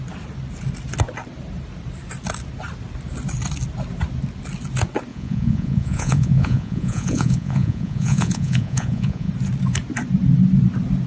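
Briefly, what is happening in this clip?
Scissors cutting repeatedly through a kitchen scrub sponge: crisp, crunchy snips as the blades bite through the abrasive blue scouring-pad layer and the yellow foam.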